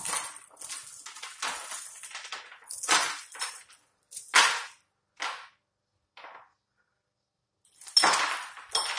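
Metal necklace chains and pendants jingling and clinking together as they are handled on a jewellery rack, in irregular bursts with short pauses between them.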